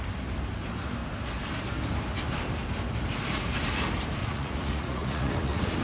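Train running past on the line: a steady rumble with rapid, irregular clattering of wheels over the track, growing slowly louder.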